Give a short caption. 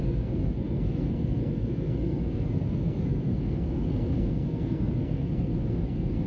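Steady cabin noise inside an Airbus A320 in descent: a deep, even rush of airflow and engine noise, with a faint steady hum running through it.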